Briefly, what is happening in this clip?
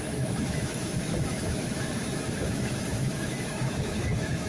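Steady in-cab road noise of a vehicle driving on a wet highway: engine and tyre hum.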